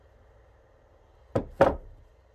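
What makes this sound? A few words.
hat block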